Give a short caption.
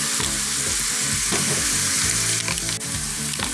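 Sliced artichoke sizzling in olive oil in a frying pan over medium heat.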